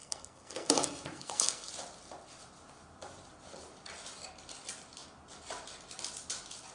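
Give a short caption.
Cardboard trading-card boxes being handled and opened: scattered taps, scrapes and tears.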